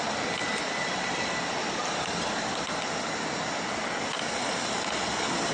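Steady outdoor background hiss with several sharp clicks scattered at irregular intervals.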